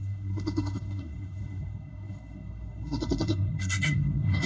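Nigerian Dwarf goat bleating at a birth: a short call about half a second in, then several quick calls from about three seconds in.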